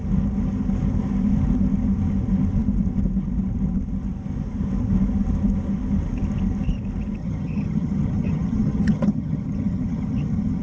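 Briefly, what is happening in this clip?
Steady wind rush over a bike-mounted microphone with the rumble of road-bike tyres on pavement at about 27 mph.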